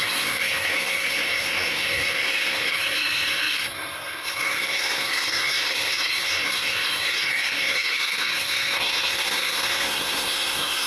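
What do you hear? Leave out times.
Angle grinder running and grinding into a rusty steel bar, a steady high motor whine with the rasp of the disc on metal.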